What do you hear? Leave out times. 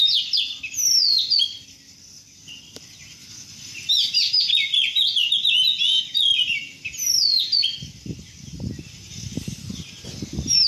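Small birds chirping and twittering in quick, repeated phrases of sliding high notes.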